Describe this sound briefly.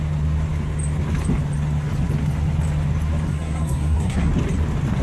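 Jeep Wrangler engine running as it drives along a bumpy dirt track, with scattered sharp rattles and clicks from the body over the ruts.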